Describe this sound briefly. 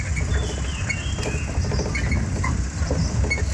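Steady low rumble of a vehicle driving along a forest dirt track, with birds calling over it.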